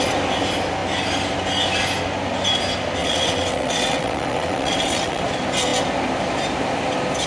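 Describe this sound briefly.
Cat 336 Next Generation hydraulic excavator running under load, with a steady whine, while its demolition crusher bites into a concrete building.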